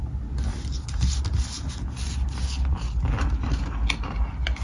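Paper playing cards being handled and slid across a wooden tabletop. A run of faint scrapes and flicks starts about half a second in.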